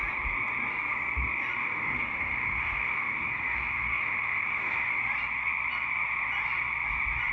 Soundscapes > Nature
Frogs around Warehouse with Geese Migrating Above
Nature recording in the redwoods using Tascam dr-05 field recorder